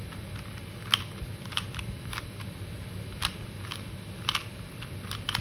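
Plastic 3x3 Rubik's cube being turned by hand: irregular, sharp clicks as its layers are twisted, about a dozen, bunching together near the end. A steady low hum runs underneath.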